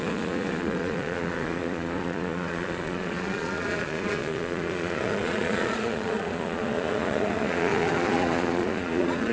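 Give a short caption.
Engines of small compact race cars running laps on a paved oval, their pitch rising and falling as they pass.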